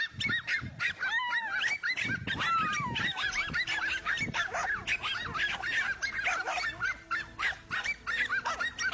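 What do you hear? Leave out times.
A pack of dogs barking rapidly and continuously, several voices overlapping, at a cornered lizard.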